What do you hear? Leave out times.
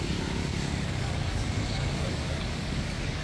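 Road traffic noise.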